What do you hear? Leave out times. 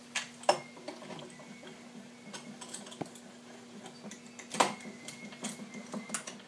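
Steel C-clamps clinking and clicking as they are set in place and their screws tightened down onto plexiglass cauls over a glued board, in irregular light taps and clicks. A faint steady hum runs underneath.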